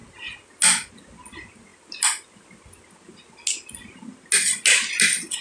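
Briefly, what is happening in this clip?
Metal spoons clinking against plates as two people eat.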